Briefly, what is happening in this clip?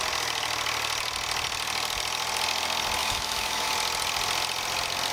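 Eicher 485 tractor's three-cylinder diesel engine running under heavy load while pulling a trailer heaped with soil, so loaded that the front wheels lift off the ground. The engine note is steady and loud, rising and falling slowly in pitch.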